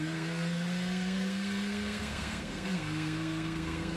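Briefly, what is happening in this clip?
Chevrolet Opala 250 race car's straight-six engine under hard acceleration, heard from inside the cabin.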